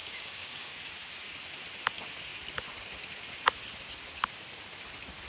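Steady rushing hiss of a mountain stream, with four short sharp clicks between about one and a half and four seconds in.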